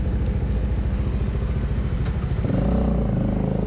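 Bajaj Dominar 400's single-cylinder engine idling with an even beat, then revving up about two and a half seconds in as the motorcycle pulls away, its pitch rising.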